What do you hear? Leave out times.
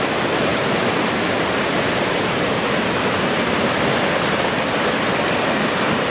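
Brown floodwater rushing through a stream swollen by a thunderstorm downpour: a loud, steady rush of churning water.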